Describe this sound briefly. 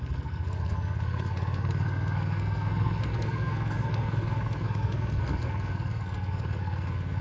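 Small utility vehicle's engine running steadily while it drives, with scattered light rattles and clicks.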